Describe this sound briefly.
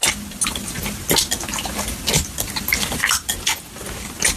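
Slime being stretched, folded and kneaded by hand.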